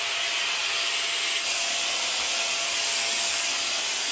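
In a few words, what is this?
vacuum mop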